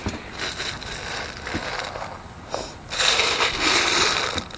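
A hand scooping through a plastic jar of water-soaked gel balls to reload, the beads giving a wet rustling for about a second and a half from roughly three seconds in, with faint handling clicks before it.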